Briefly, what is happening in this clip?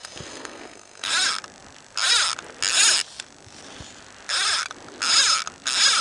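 Fly line being stripped in by hand through the rod guides in a series of short pulls, about 25 in all.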